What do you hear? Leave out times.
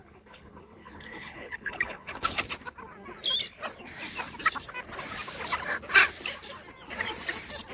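A flock of feeding hens clucking.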